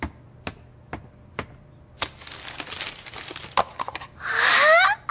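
Gift wrapping being handled and unwrapped: a few light clicks, then paper crinkling for a second or two. Near the end a girl's voice rises in a breathy exclamation, louder than the unwrapping.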